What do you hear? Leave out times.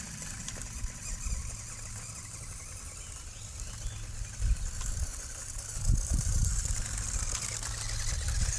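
Tamiya Grasshopper electric RC buggy pulling away and driving off across gravel and grass.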